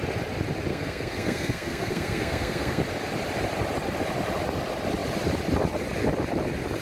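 Small, choppy waves breaking and washing up a sandy beach as a steady surf wash, with wind buffeting the microphone.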